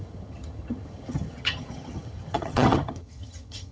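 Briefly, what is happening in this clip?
Hard plastic food storage containers knocked, slid and set down, with lid clicks.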